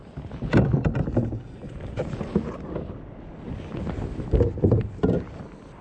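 A hooked fish being reeled in to a kayak: a baitcasting reel cranking, water sloshing, and several sharp clicks and knocks of gear, the loudest about half a second in and near four and a half seconds in.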